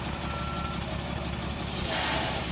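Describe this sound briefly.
Peterbilt 330 dump truck's Caterpillar 3126 diesel running while reversing.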